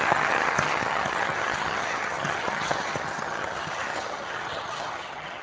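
Small church congregation applauding to welcome new members, a scattering of hands clapping that dies away near the end.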